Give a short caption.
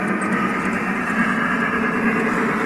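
O gauge model trains running on the layout's track, giving a steady rolling rumble and whir with no clear beat.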